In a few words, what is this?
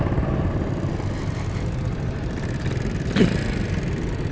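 vehicle engine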